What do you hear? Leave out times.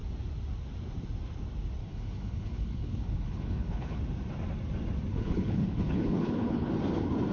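Train wheels rumbling and clattering steadily across a steel girder rail bridge as a container freight train passes.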